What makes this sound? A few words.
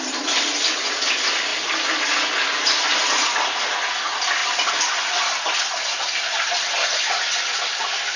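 liquid pouring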